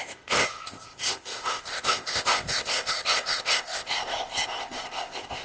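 Farrier's rasp filing a steel horseshoe held in a vise: rough back-and-forth strokes of file on metal, two long ones at first, then quicker short strokes about four a second. It is the rasping that dresses the shoe's toe.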